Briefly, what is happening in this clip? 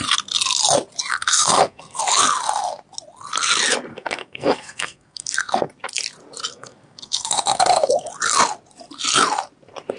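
Crisp yam chips being bitten and chewed close to the microphone: a run of sharp, crackly crunches, one after another with short pauses between bites.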